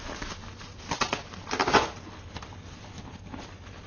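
Bubble wrap and plastic parcel wrapping crinkling and tearing as it is pulled and cut away from a cardboard box, with the loudest crackles about one and two seconds in.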